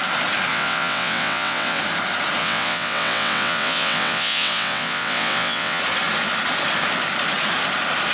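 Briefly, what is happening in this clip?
Massey Ferguson 6190 tractor's six-cylinder diesel engine working steadily as it pulls a Welger AP830 small square baler, the baler's mechanism running with it. The sound grows gradually louder.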